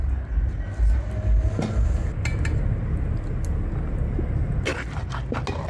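Metal ladle and aluminium cooking pots clinking and knocking a few times over a steady low rumble, with the loudest sharp clinks coming close together near the end.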